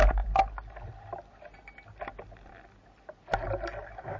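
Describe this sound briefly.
Wave surge in very shallow water heard underwater: repeated low rumbling swells of turbulence with many sharp crackling clicks.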